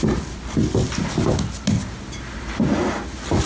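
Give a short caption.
Risen bread dough being punched down by hand in a stoneware bowl.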